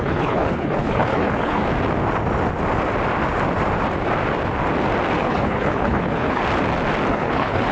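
Loud, steady wind noise buffeting the microphone, an even rushing that does not change.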